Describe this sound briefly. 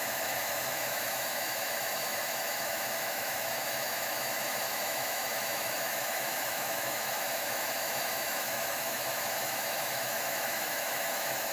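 DataVac electric duster running steadily: a continuous rush of air with a faint high whine, blowing hot, high-pressure air through a vaporizer cooling chamber and pushing the melted build-up out of it.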